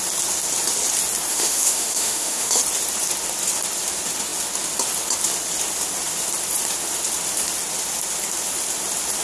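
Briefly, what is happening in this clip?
Button mushrooms frying in hot oil in a nonstick wok, stirred with a spatula: a steady high sizzle dotted with scattered sharp pops and clicks.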